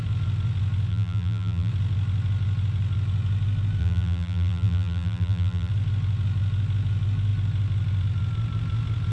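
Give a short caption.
Chevrolet Silverado pickup's engine idling steadily.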